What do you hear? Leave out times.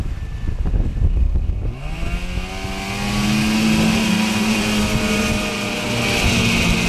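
Snowmobile engine running under the rider.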